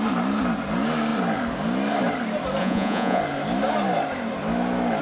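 Mid-engined Ferrari V8 being revved in quick repeated blips, the engine note rising and falling about twice a second.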